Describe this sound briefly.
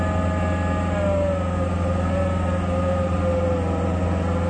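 Skid-steer engine running steadily while its hydraulic ground-screw driver turns a steel ground screw into the ground.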